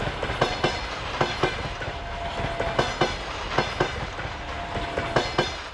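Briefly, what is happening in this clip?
Russian long-distance passenger coaches rolling past, their wheels clicking over rail joints in a steady, rhythmic clickety-clack over a running rumble.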